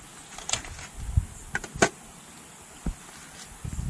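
A few faint, scattered clicks and taps of a plastic fork on foam plates as fried plantain slices are served, with two short low rumbles, one about one and a half seconds in and one near the end.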